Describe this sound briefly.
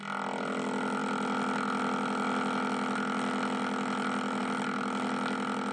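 Proxxon FF 230 mini mill running with a steady motor hum.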